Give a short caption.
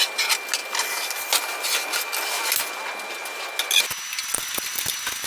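Cordless screwdriver running in two short bursts, each winding down in pitch as it stops, driving a screw into the wooden frame.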